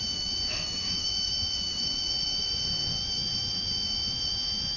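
A steady high-pitched whine of several tones held together at an even pitch, over a faint low hum.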